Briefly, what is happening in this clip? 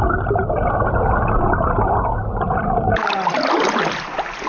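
River water heard through an underwater camera: a dull, muffled gurgling rush with a low rumble as the craft moves along.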